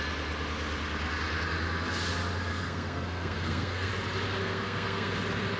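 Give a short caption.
EMD GP38-2 diesel-electric locomotive, its 16-cylinder two-stroke 645 engine running with a steady low drone as it slowly shoves a cut of intermodal cars, with the rumble of the moving train.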